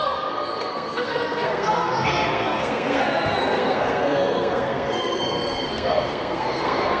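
Reverberant sports-hall din of a youth futsal game: children's voices calling out over the thud of the ball being kicked and bouncing on the court floor.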